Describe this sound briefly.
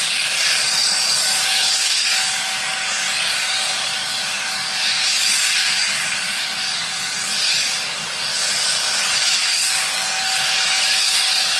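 MD902 Explorer helicopter's twin turboshaft engines running on the ground during start-up: a steady whine over a loud, rushing hiss that swells and eases slightly.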